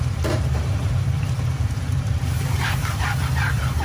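Steady low hum with one sharp knock about half a second in, from a spatula striking a pan of simmering sauce.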